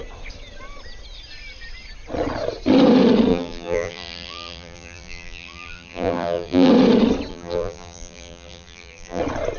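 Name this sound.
tiger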